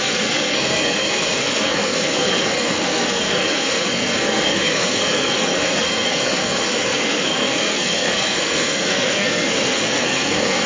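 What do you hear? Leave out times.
Boeing 777-300ER's GE90 turbofan engines running at idle thrust as the airliner taxis in: a steady jet rush with a thin high whine held over it.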